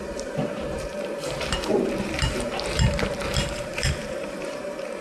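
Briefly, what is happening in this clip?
Knife and fork cutting through a minced-meat patty in sauce on a ceramic plate.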